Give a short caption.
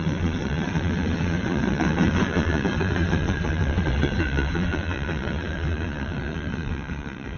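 Freight train wagons rolling past close by: a steady heavy rumble of wheels on rail with a clickety-clack over the rail joints and a steady high-pitched wheel squeal.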